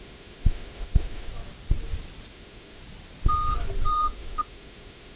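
Dell Inspiron N5010 laptop's motherboard beeper sounding its POST beep code at power-on with a blank screen: two short steady beeps and a brief third, about three and a half seconds in. The beeping laptop is a fault the repairer puts down to the graphics chip. Before it come a few dull knocks of the laptop being handled.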